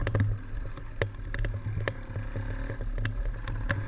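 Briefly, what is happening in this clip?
Yamaha DT175 single-cylinder two-stroke dirt bike engine running steadily under way, with frequent short knocks.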